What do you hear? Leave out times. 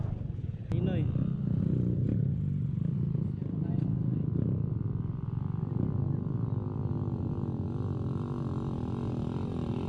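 Dirt bike engines running at idle and low revs, their pitch wavering unevenly.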